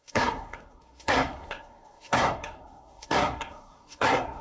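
Five blows of a dead-blow hammer, about one a second, on an old socket used as a driver, seating a new wheel bearing into a dirt bike's rear wheel hub. Each blow leaves the metal ringing for a moment.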